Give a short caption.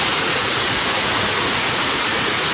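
Lawn irrigation sprinkler heads spraying water.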